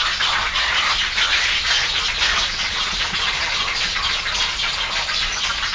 Awaji, Yasu-shi, Shiga-ken, Japan - Egret rookery
Great egrets, cattle egrets, and other birds in the woods beside Hyozu Shrine in Yasu City, Japan. Recorded with a Sony PCM-M10 recorder and FEL Communications Clippy Stereo EM172 Microphone tied to a tree.